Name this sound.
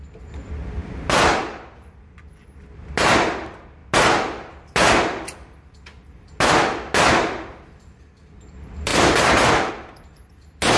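pistol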